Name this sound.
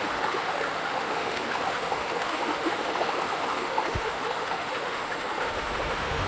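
running water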